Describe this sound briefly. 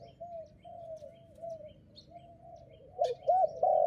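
Spotted dove cooing.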